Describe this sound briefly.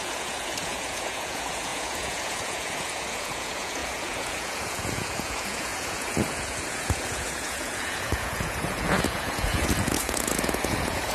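Shallow mountain river flowing over a stony bed, a steady rushing wash of water. A few brief knocks stand out.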